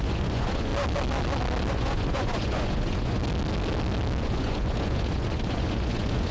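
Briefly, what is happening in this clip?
Loud, steady drone of a jump plane's propeller engine heard from inside the cabin, mixed with wind rushing past the open door onto the microphone.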